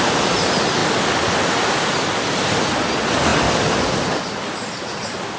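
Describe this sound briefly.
Ocean waves washing on a sandy shore: a steady rushing that swells into two long surges and eases off between them, with a few faint high chirps.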